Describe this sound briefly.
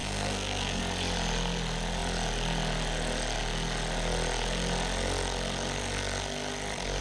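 WorkPro 3/8-inch cordless ratchet running continuously with its socket on a bracket bolt.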